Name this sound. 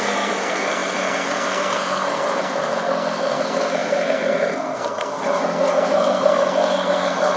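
RC tank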